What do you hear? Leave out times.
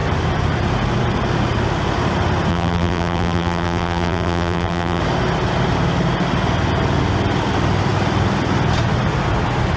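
Harley-Davidson Road King's V-twin engine running steadily on the move, with a haze of road and wind noise.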